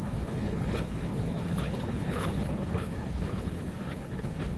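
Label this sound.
chewing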